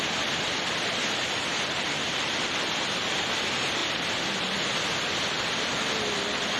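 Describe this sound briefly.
A muddy flash-flood torrent rushing down a steep, boulder-strewn channel, making a steady, loud rush of water.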